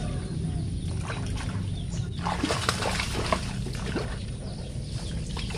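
Catfish thrashing at the surface of a pond: a run of irregular splashes and sloshing water.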